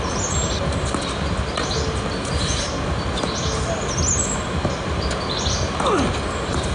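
Tennis ball struck by rackets and bouncing on a hard court: a few sharp, separate pops over steady outdoor background noise.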